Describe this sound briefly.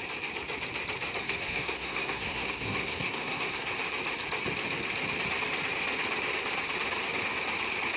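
Fiat 480 tractor's diesel engine running steadily under load while its front-mounted reaper cuts standing wheat, the cutter bar's fast clatter over the engine.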